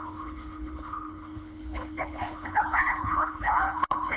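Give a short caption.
Speech only: a person talking continuously, with a steady low hum beneath and three brief dropouts in the sound.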